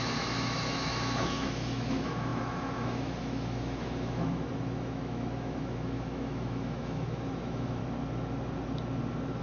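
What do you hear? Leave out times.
Steady hum of running machine-shop machinery.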